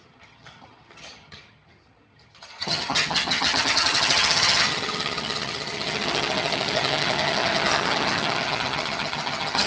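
Greaves single-cylinder diesel engine catching after being turned over by hand, about three seconds in. It fires rapidly and loudly at first, then settles into steady running.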